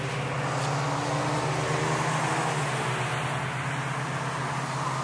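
Highway traffic: a passing vehicle's steady low drone that slowly fades towards the end.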